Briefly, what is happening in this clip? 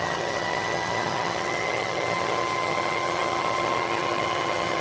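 Glowforge laser cutter's exhaust fan spinning up as a cut starts, together with a Harbor Freight dust collector running as a boost exhaust fan. It is a loud, steady whoosh with a whine that slowly rises in pitch.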